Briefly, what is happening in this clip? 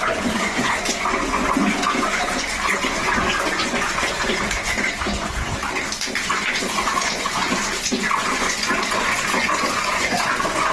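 Steady stream of water pouring out of an electric water heater's outlet pipe and braided hose and splashing onto a tiled floor as the tank is drained and flushed out.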